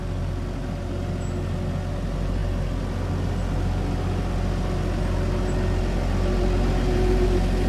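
Diesel engine of an XCMG pneumatic-tyred road roller running steadily as it rolls over fresh asphalt, growing louder near the end as it comes close.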